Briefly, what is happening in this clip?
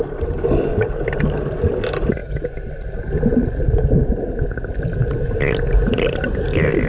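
Underwater sound picked up by a camera held below the surface while snorkeling: muffled rushing and gurgling water with a steady low drone.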